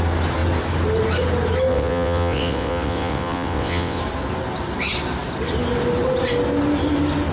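Parrots calling from a tree: a string of short, sharp, high calls, about one a second, the loudest about four and a half seconds in. A steady low hum runs underneath and fades about halfway.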